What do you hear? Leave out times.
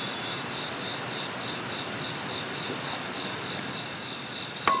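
Steady chorus of night insects.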